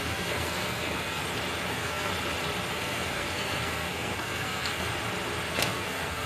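Steady rumbling hiss of a large pot of water at a full boil on the stove, with a short click about five and a half seconds in.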